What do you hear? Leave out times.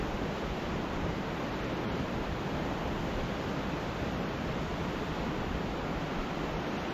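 Fast, muddy river rushing through whitewater rapids: a loud, steady rush of water with no let-up.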